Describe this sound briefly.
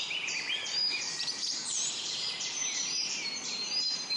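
Several songbirds singing over one another in a forest: a dense, overlapping chorus of whistles, trills and chirps.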